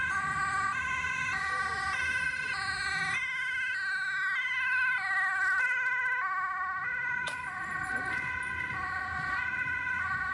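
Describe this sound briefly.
Dutch ambulance two-tone siren, alternating steadily between a high and a low note, with traffic noise underneath.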